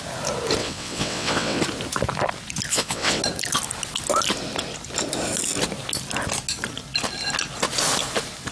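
Close-miked mouth sounds of chewing and swallowing a last mouthful, mixed with a scatter of small clicks and clinks. The clicks come from a spoon and then chopsticks being laid down in an empty ceramic bowl.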